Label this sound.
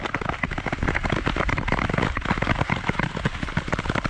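ice skates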